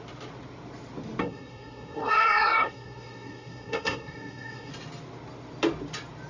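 A domestic cat meows once, a single meow of under a second that rises and then falls a little in pitch. A few faint clicks and knocks sound around it.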